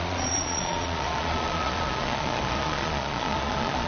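British Rail Class 143 Pacer diesel railbus pulling away, its underfloor diesel engines running under power with a steady low rumble and a steady whine. A brief high-pitched tone sounds about half a second in.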